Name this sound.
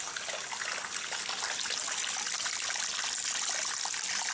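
flowing water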